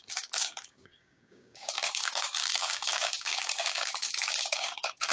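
Fruit Gushers snack packaging crinkling as it is handled. A few scattered crackles, a pause about a second in, then nearly continuous crinkling.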